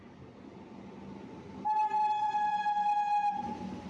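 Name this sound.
train horn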